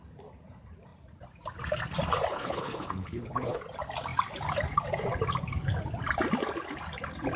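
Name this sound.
water splashing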